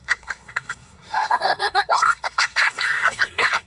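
Young boy laughing hard in quick bursts, several a second, then breaking into long, high, wavering cries.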